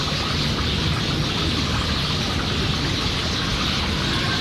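Steady rush of running water, even and unbroken, with a few faint short chirps.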